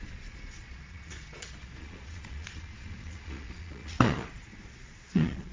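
Trading cards being handled and fanned out in the hands over a playmat, with small ticks and two soft knocks about four and five and a half seconds in.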